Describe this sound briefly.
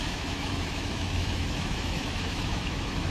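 Water jets of a fountain spraying and splashing into the pool: a steady rushing hiss with a low rumble beneath.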